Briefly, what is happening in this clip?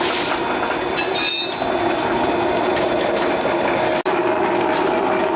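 Compost filling machine running steadily along a mushroom shelf, filling it with compost: a continuous mechanical drone with two brief dips.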